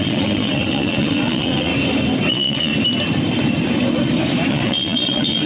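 Several small motorcycle engines running as the bikes ride slowly past in a group, a steady, continuous engine noise.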